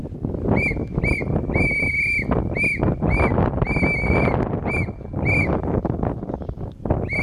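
A small hand-held whistle blown in a short-short-long rhythm, three rounds of two quick toots and a longer held blast at one steady high pitch, the last long blast starting near the end. It is sounded as a wake-up call.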